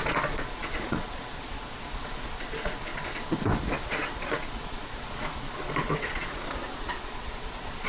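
Small clicks and scrapes of hands and a tool working on a Crosman Marksman Repeater BB pistol, taking out the screws that hold its frame together, with one louder knock about three and a half seconds in.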